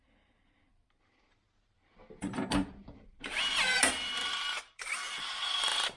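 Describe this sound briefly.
Cordless drill driving screws to fix a hasp.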